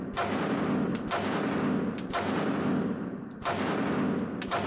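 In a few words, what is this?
pistol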